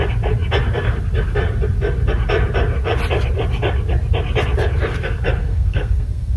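Chow Chow dog panting with rapid, even breaths, about four a second.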